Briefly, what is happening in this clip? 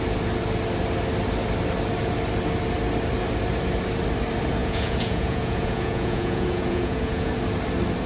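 Scania KUB city bus under way, heard inside the passenger cabin: a steady engine and drivetrain drone with several whining tones that slowly shift in pitch.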